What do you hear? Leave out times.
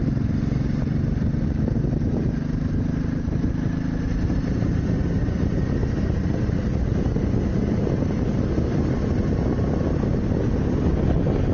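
Honda sidecar motorcycle running at speed on a motorway.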